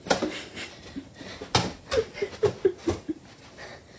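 A few sharp thumps of a boy moving about and handling a football on a carpeted floor, with a quick run of short laughing voice sounds in the middle.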